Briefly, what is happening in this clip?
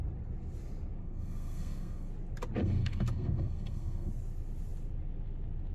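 Car road noise heard from inside the cabin.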